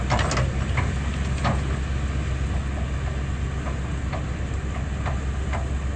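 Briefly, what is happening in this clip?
Caterpillar 320 hydraulic excavator's diesel engine running steadily under digging load, with irregular clanks, knocks and scraping from the bucket working in the dirt several times.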